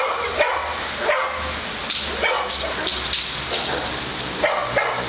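Dog barking in a series of short, sharp barks spaced unevenly, the loudest about half a second in and again near the end.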